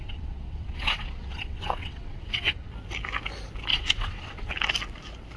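Footsteps crunching on loose crushed rock and gravel: a dozen or so irregular short crunches over a low steady rumble.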